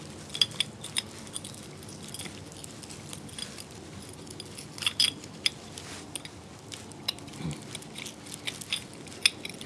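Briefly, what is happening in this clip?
Greasy steel parts of a CV joint clicking and clinking irregularly as the inner race (star) is worked out of the ball cage by hand.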